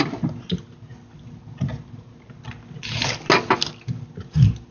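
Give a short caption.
Handling noise: scattered knocks, clicks and rustles as the recording device is moved and touched.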